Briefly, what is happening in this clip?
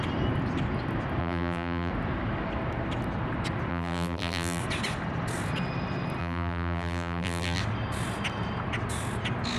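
Park ambience of birds calling over a steady low hum of traffic.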